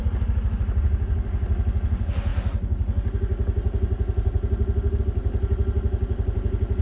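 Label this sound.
motorcycle engine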